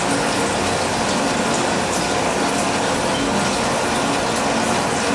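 Rainwater running down a cup-style rain chain in a summer shower: a steady trickling and splashing from cup to cup, with a few sharper drips.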